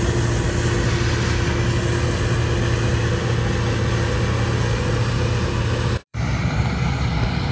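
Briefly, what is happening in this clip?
Bizon Rekord combine harvester's diesel engine running steadily, with an even machine drone.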